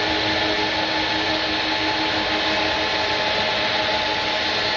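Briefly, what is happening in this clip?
Jet airliner engines running: a steady rush with a few held whining tones, holding level and pitch throughout.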